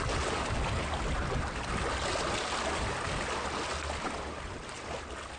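Wind rumbling on the microphone with small waves lapping, the whole sound fading out steadily.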